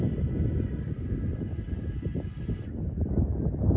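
Wind buffeting the microphone: an irregular low rumble that rises and falls. A faint steady high whine runs under it and stops abruptly about three quarters of the way through.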